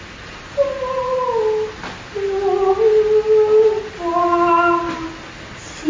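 A woman's voice sustaining long wordless notes, about four of them, each held a second or so and sliding gently down between pitches, with a short break near two seconds in.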